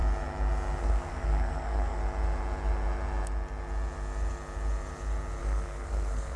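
EP1M electric locomotive hauling a passenger train away, its traction equipment giving a steady drone of several held tones over a low rumble. A brief click about three and a half seconds in.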